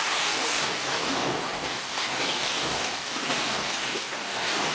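A person diving into a giant inflatable vinyl ball and thrashing around inside it: a dull thump as it begins, then a dense, continuous rustle and rumble of the vinyl skin.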